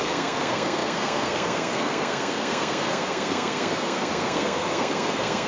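Steady rush of a fast, rocky river tumbling over boulders in whitewater.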